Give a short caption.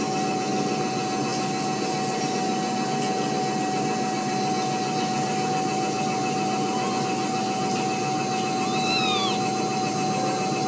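Steady background hiss with a constant hum.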